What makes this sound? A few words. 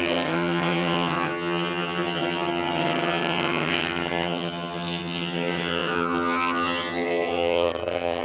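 race car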